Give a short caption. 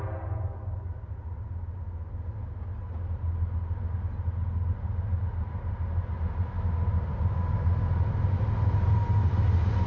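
BNSF diesel locomotive air horn sounding the grade-crossing signal: two long blasts, a short one and a final long one, as the train approaches. After the horn.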